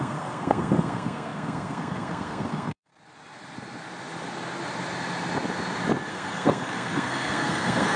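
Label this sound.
tow truck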